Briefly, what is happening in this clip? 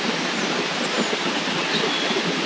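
Steady rushing and splashing of a flowing river, even and unbroken.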